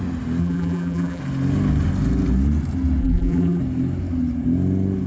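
Maruti Gypsy 4x4 engine revving, its pitch rising and falling again and again as it drives through muddy ruts and passes close by.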